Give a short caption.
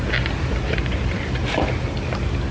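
People chewing food with small wet mouth clicks.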